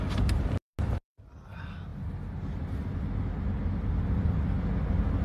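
Steady road and engine rumble inside a moving car's cabin. It cuts out completely twice about half a second in, then comes back quieter and slowly builds up again.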